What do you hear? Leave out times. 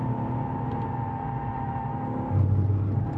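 BMW E36 328i's straight-six engine heard from inside the cabin at racing speed, revs climbing steadily under load.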